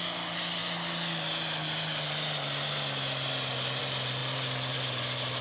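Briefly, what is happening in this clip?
Turbocharged diesel engine of an International 966 pulling tractor running hard under full load during a pull.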